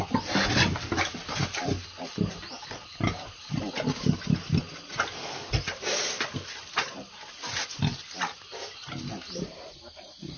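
A litter of piglets grunting, many short grunts overlapping in quick, irregular succession, thinning out over the last couple of seconds.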